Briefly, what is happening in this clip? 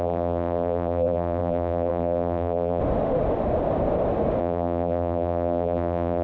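A waterfall and the river below it rushing steadily, picked up close to the water as a low, even rush.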